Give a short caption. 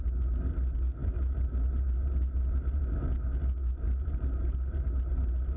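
Steady low rumble of road and wind noise picked up through a handlebar-mounted action camera on a road bike climbing.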